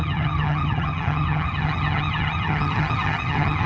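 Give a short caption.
Emergency vehicle sirens.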